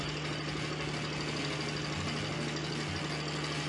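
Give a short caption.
A large engine idling steadily, one constant low drone that does not change in pitch or loudness.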